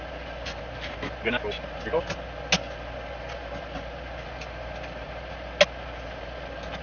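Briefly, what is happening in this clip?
Scattered sharp metallic clicks and clinks as bolts are pushed by hand through the metal handle and frame of an Earthway garden seeder, over a steady low hum.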